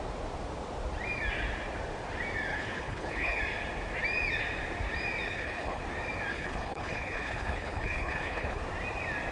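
Yellow-tailed black cockatoos squealing, a call about once a second starting a little over half a second in, each call rising then falling in pitch, with some calls overlapping, over the steady roar of wind in the branches.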